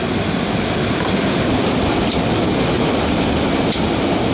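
Steady rush of flowing river water, with three sharp cracks of dry sticks and branches being broken by hand, about one, two and four seconds in.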